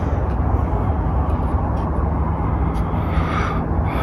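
Steady low background rumble with a faint, even hum and no distinct event.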